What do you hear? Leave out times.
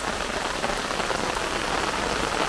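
Heavy rain falling through forest trees.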